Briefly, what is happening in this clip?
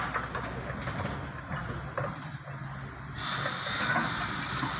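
Heavy diesel engines of dump trucks and an excavator running.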